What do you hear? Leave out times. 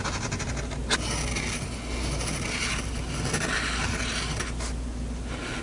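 Faber-Castell Hexo fountain pen with an extra-fine nib scratching across drawing paper in many short strokes, broken by brief pauses as the pen lifts.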